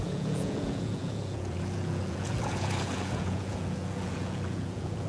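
Steady low drone of a motorboat engine over water and wind noise, with a brief rush of hiss about halfway through.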